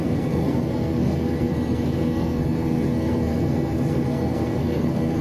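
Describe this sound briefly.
Jet airliner's turbofan engines heard inside the cabin during the climb: a steady, even drone with a few steady humming tones on top.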